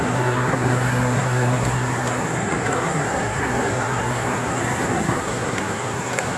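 A steady, distant engine drone. A low hum in it fades about two seconds in and comes back near the end.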